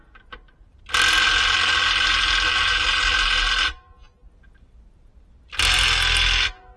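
Cordless power wrench spinning on a suspension arm bolt in two runs, one of about two and a half seconds and a shorter one near the end. The bolt does not come off from this side, which is held by a lock against the frame.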